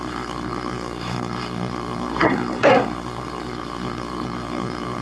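Two short, sharp knocks close together from the small wooden drawers of a wall cabinet, rattled as a parakeet tugs at them with its beak, over a steady electrical hum.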